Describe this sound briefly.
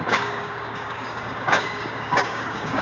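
Passenger train running along the track, heard from a coach window: a steady rush of wheel and wind noise with irregular clicks and clanks over the rails and a few faint high squeaks.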